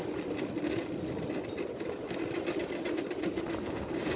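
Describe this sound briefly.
Bamboo train (norry) running along a narrow-gauge track: a steady mix of its small engine and its wheels running on the rails.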